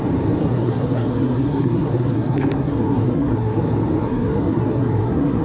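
Steady road and tyre noise with engine drone inside the cabin of a Hyundai car travelling at highway speed, the sound heaviest in the low range.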